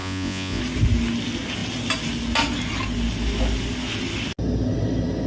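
Spatula stirring chicken liver and onions frying in a stainless steel pan, over a steady sizzle, with two sharp clicks of the spatula against the pan about halfway through.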